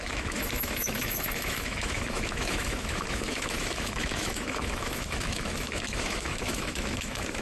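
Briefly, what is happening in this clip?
Mountain bike rolling down a rocky trail: tyres crunching and rattling over stones, with scattered sharp knocks from the bike, and a heavy low rumble of air and ground noise.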